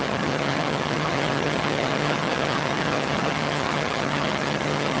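Storm noise: a steady, even rush of wind and rain.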